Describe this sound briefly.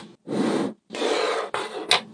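Small magnetic metal balls clicking and clacking against each other as strips of them are snapped together, pressed and pulled apart by hand. The clicks come fast and irregularly, with short rattling scrapes in between.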